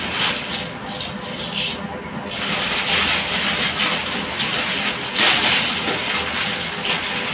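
Clear plastic garment packaging crinkling and rustling as a kurti is handled in and out of its packet, with one sharper crackle about five seconds in.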